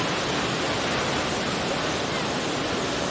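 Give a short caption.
Ocean surf breaking over a rocky shore, a steady, even rush of water and spray.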